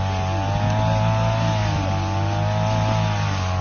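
A small motor running steadily, its pitch wavering slightly up and down.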